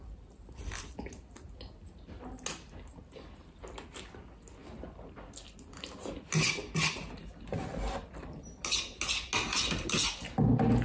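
Close-up eating of spicy instant noodles: slurping and chewing with chopsticks clicking against the plates. Faint and sparse at first, louder and busier from about six seconds in.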